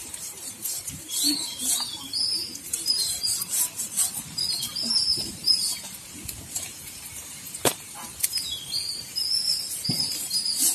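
A small bird chirping in two runs of short, high, repeated notes, with a single sharp knock about eight seconds in and a few fainter clicks.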